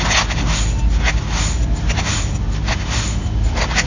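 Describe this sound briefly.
A knife slicing thin layers off a block of kinetic sand on a wooden board.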